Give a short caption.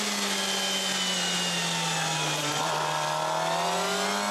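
Suzuki GSX-R750 inline-four with a Yoshimura R-11 slip-on exhaust, heard onboard at racing speed. It revs up hard with two quick upshifts, winds down through a long slowdown, pulls hard again.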